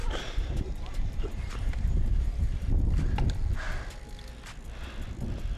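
Wind buffeting the microphone of a handlebar- or body-mounted camera as a bicycle is ridden over pavement, a rough rumble that swells about three seconds in and eases toward the end, with tyre noise and small clicks and rattles from the bike.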